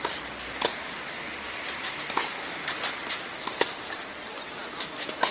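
Tennis rally on a clay court: sharp racket-on-ball hits about every second and a half, with fainter ticks of the ball bouncing between them.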